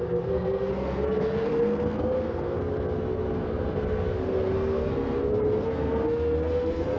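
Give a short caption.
Stock car's engine running hard under race load, heard from a camera on the car's hood.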